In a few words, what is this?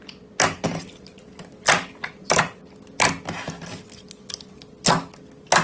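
slime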